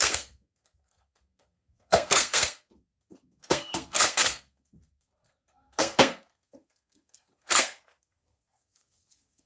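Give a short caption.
Nerf Mega foam-dart blaster being primed and fired repeatedly: a string of loud, sharp pops and plastic clacks.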